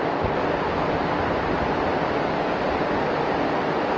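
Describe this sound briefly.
Steady outdoor background noise, an even rush with nothing standing out from it.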